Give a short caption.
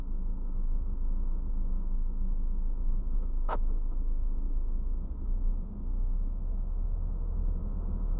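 Dashcam car driving in traffic.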